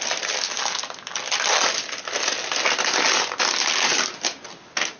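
Clear plastic packaging bag crinkling and rustling as it is opened by hand, in irregular bursts, loudest a little under two seconds in, with a short sharp crackle near the end.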